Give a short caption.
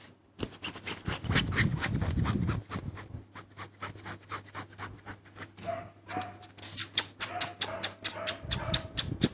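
Beagle puppies' claws clicking in quick runs on a tiled floor as they scramble, wrestle and jump up at a bed.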